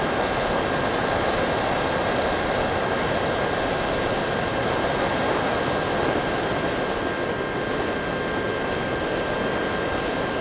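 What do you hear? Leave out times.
TechOne Mercury RC plane's electric motor and propeller, heard from the onboard camera.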